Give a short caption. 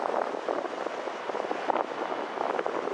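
Car pulling away from a stop and driving on, with road noise and wind buffeting the microphone, rough and fluttering.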